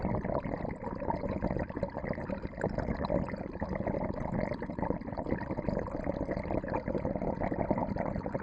Esch-sur-Alzette, Luxembourg - Dentist mine
In this underground mine called Flora tunnel, water is becoming crazy. In a channel, water drains with a curious dentist sound ! Fascinating but also quite... scary !